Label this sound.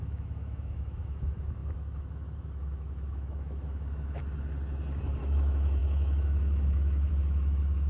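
diesel engine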